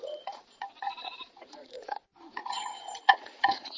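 A goat bleating briefly about a second in, with a few sharp knocks and clicks later, the loudest a little after three seconds.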